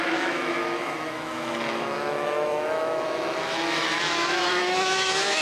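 Two-stroke 500cc Grand Prix racing motorcycle engines at high revs, their pitch rising and falling with throttle and gear changes. They grow louder near the end.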